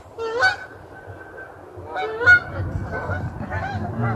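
Canada geese honking as a flock flies overhead: a single call about half a second in, then repeated, overlapping honks from the middle on.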